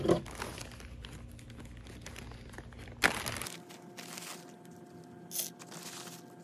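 Plastic zip-lock bag crinkling as it is picked up and opened, with a couple of sharp knocks of small items set down on the table.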